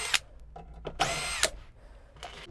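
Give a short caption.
Cordless drill spinning in about five short bursts, each winding up and back down in pitch, as it backs out the case screws of an inverter welder.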